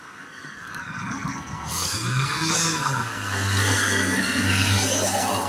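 Road traffic: car tyres on asphalt and engine hum growing louder as a vehicle approaches and passes close by, with a steady low engine note over the last couple of seconds.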